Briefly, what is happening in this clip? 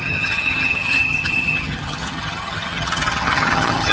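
Two long, steady whistle blasts.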